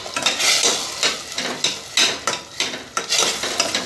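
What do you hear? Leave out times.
A metal spoon scraping and stirring mashed onions that are frying in hot oil in a stainless steel saucepan, over a steady sizzle.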